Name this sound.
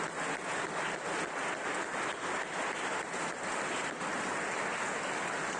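applause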